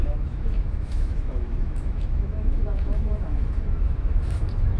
Brussels, Hospital Paul Brien - baby crying.
Schaerbeek, Belgium